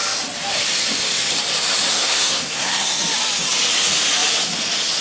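1881 Baldwin 2-8-0 steam locomotive No. 340 venting steam from its open cylinder cocks in a loud, steady hiss as it gets ready to move off. The hiss dips briefly twice.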